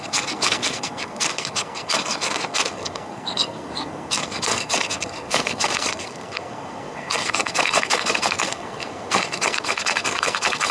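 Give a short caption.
Knife spine scraped again and again down a ferrocerium fire steel, striking sparks onto water-soaked tinder: runs of quick rasping strokes with short pauses between them.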